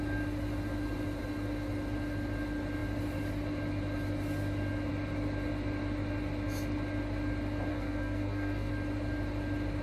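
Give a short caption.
Diesel railcar engine running steadily with a low hum and a constant tone.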